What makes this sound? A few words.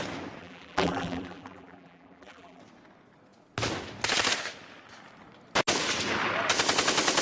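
machine gun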